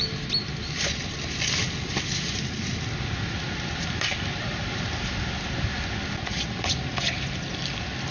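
Steel garden spade digging into loose soil: scattered scrapes and crunches of the blade. There is a sharp click about four seconds in and a smaller one about six and a half seconds in.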